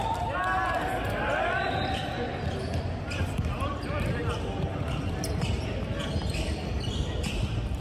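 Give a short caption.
Indoor volleyball play in a large, echoing sports hall: players calling and shouting, the ball slapped by hands in sharp smacks scattered through, and sneakers squeaking briefly on the hardwood court.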